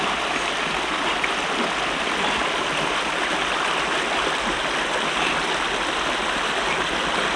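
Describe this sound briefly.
Shallow stream rushing and gurgling steadily over rocks.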